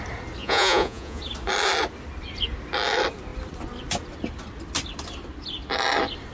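A crow cawing: three short, harsh caws about a second apart, then a fourth after a pause of about three seconds. Two sharp clicks fall in the pause.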